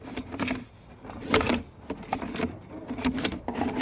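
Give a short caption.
Sewer inspection camera's push cable being fed by hand down a cast iron vent stack.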